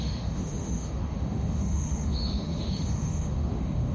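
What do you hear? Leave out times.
Birds calling in a garden.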